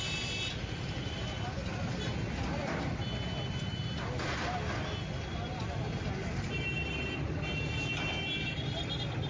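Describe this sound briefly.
Busy street with a diesel tractor engine running and people talking.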